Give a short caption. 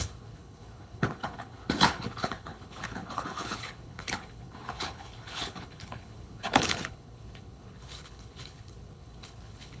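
Topps Chrome trading card pack wrapper being torn open and crinkled.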